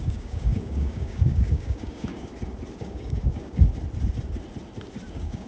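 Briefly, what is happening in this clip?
A hand patting and drumming on the wire fan grille and casing of an outdoor air-conditioning condenser unit, giving irregular low, dull thuds.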